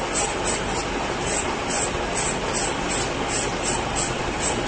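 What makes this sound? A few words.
pencil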